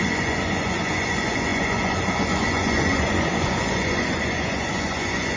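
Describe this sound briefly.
Freight train of covered hopper wagons approaching and passing at speed close by.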